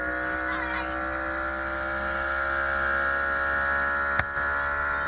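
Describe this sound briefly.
Small motorboat's engine running at speed.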